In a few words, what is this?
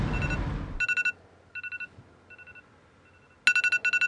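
phone alarm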